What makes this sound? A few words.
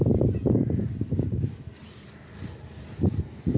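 wind noise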